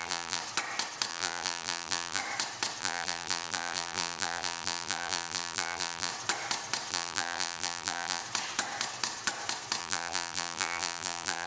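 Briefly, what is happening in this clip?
Model compressed-air hit-and-miss engine with a flyball governor, running in hit-and-miss mode. Its valve gear and latch make an even, rapid rhythm of sharp metallic clicks.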